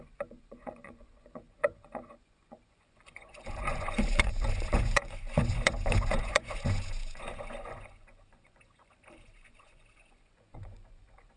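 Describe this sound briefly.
A coho salmon being landed beside a plastic Hobie kayak: scattered sharp knocks against the hull and splashing.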